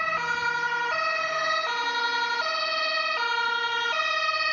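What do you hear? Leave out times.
German two-tone emergency siren (Martinshorn) alternating between two pitches.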